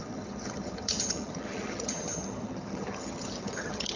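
Plastic roller clamp on an IV tubing set being rolled open by hand, with a soft click about a second in, letting the albumin run to prime the line. Faint handling of the tubing follows.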